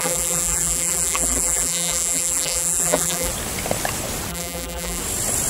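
High, steady chirring of insects in summer grass. It stops about halfway and starts again near the end. Faint small clicks of someone chewing meat off a pork rib are heard between.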